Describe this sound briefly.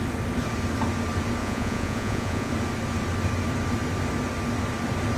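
Steady running noise inside a rubber-tyred Bombardier APM-100 people-mover car: a low rumble with a steady hum over it.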